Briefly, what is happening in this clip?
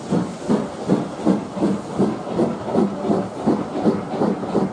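LMS Black Five two-cylinder steam locomotive working a train of coaches past.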